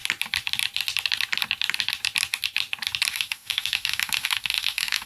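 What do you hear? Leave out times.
Fast, continuous typing on a Zoom75 TIGA mechanical keyboard with stock WS POM+ switches and Cherry-profile PBT keycaps, built with no foam.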